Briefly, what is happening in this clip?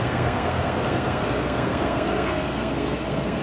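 Alstom Citadis 402 tram pulling away.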